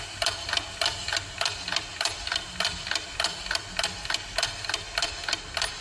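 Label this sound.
clock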